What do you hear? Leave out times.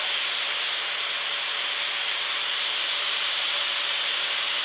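Angle grinder mounted in an All American mower blade sharpener, running continuously as it grinds the edge of a steel mower blade: a steady high grinding hiss over the motor's whine.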